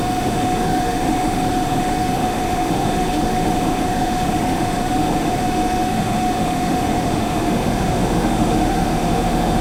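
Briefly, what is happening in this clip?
Steady hum and hiss inside a stopped car.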